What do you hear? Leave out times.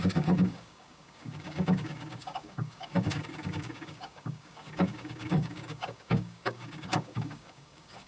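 Hands working on a lathe's motor mounting and drive: irregular clicks, knocks and rubbing scrapes of metal parts being handled.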